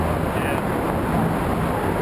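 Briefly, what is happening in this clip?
Wind rushing over the camera's microphone during parachute canopy flight: a steady, loud rush with a gusty low rumble.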